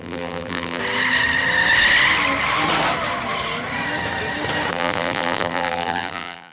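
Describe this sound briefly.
Drift cars sliding on a track: engines revving up and down with tyres squealing.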